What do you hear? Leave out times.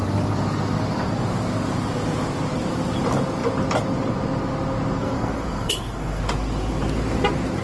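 Komatsu PC200 hydraulic excavator's diesel engine running steadily while it digs, with scattered sharp knocks and scrapes of the bucket on soil and stones.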